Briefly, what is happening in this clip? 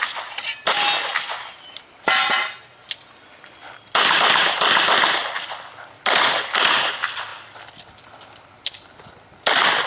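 Smith & Wesson 610 revolver firing a string of shots in quick groups.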